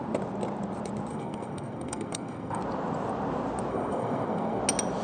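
A metal spoon stirring a thick, wet spice paste in a ceramic bowl: a continuous squelching scrape with frequent light clicks of the spoon against the bowl, a sharper few near the end.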